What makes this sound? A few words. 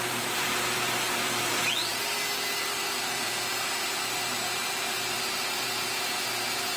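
vacuum and router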